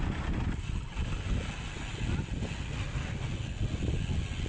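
Wind rushing and buffeting over the microphone of a camera on a moving bicycle, with road noise underneath.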